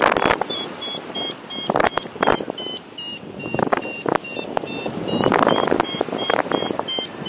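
Paragliding variometer beeping rapidly, about four short high beeps a second, signalling a climb in a thermal. Gusts of wind buffet the microphone at intervals.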